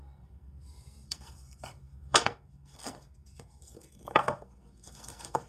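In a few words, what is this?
bandsaw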